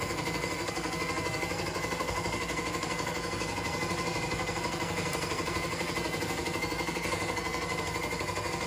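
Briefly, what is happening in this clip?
A motor running with a steady, unchanging hum, with a few faint clicks on top.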